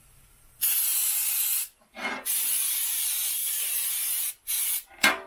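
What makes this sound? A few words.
aerosol spray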